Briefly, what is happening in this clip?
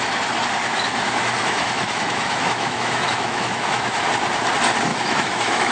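Loaded freight train passing close by: the diesel locomotives, an RSD16 and a GT22, run past with their engines.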